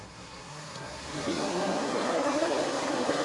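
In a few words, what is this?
car engine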